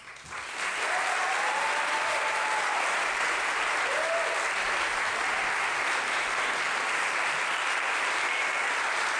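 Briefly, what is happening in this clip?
Audience applauding.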